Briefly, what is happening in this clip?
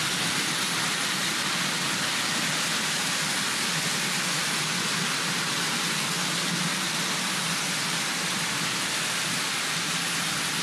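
Several analog Märklin HO model trains running at once on metal three-rail track: a steady, even whirring rumble of their motors and wheels on the rails.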